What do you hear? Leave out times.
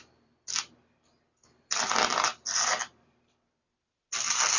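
Miller 300 stick welder arc crackling during overhead welding on a steel beam: struck in several short bursts.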